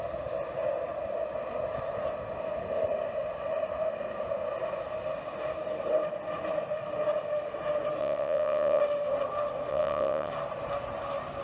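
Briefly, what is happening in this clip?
Avro Vulcan's four Rolls-Royce Olympus turbojets at a steady, loud whine as the jet passes overhead, made of several pitched tones over a rushing roar. Wind buffets the microphone underneath.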